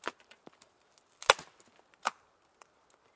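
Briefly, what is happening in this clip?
Wooden sticks and poles knocking and cracking as they are handled and set into a shelter frame: irregular sharp knocks.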